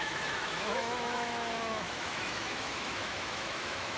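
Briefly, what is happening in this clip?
Steady rush of water from swimmers splashing down their lanes in a race, echoing in an indoor pool hall.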